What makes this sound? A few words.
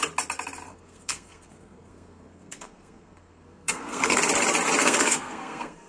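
cash counting machine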